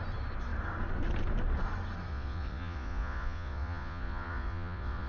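Car road noise heard from inside the cabin: a steady low rumble, with a brief louder thump about a second in as the tyres cross the railway level-crossing tracks.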